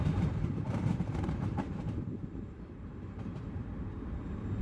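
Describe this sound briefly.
Empty log wagons of a freight train rolling past on the rails.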